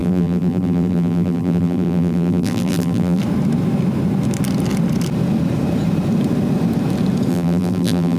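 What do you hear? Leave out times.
Steady low roar of a jet airliner's cabin noise in flight.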